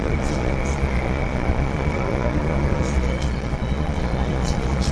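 Knife blade scraping scales off an Atlantic tripletail in short, irregular strokes, over a steady low rumble.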